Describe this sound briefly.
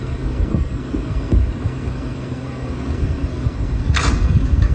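Vehicle engine idling with a steady hum, over wind rumble on the microphone.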